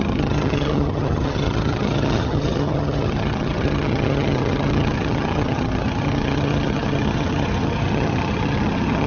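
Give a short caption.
Enduro motorcycle engine running steadily while riding, its pitch drifting a little up and down with the throttle.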